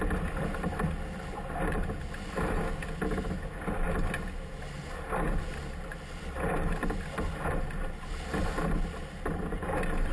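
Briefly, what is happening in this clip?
Committee motorboat running through choppy water: a steady engine drone under the rush of water.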